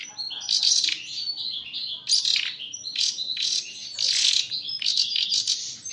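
Nightingale chicks giving begging calls while being hand-fed: rapid high-pitched chirps, many overlapping, one after another.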